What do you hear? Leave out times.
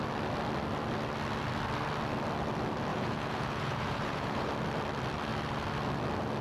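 CGS Hawk ultralight's engine and propeller running steadily in flight.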